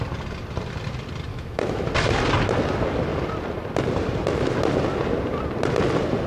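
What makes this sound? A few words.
fireworks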